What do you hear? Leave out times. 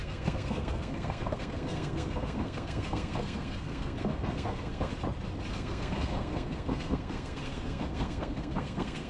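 Narrow-gauge railway carriage running along the track: a steady rumble with frequent clicks of the wheels over the rails.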